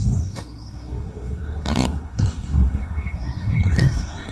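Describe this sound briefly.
Small birds chirping and twittering, over irregular low gusts of wind buffeting the microphone.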